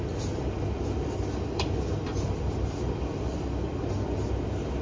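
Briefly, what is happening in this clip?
Gas ring burner running steadily with a large flame under a small pot of bubbling frying oil, with a few sharp clicks here and there.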